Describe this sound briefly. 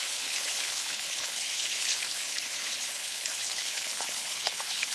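Flowing basaltic lava giving a faint, steady crackling sizzle as its cooling crust splits and shifts.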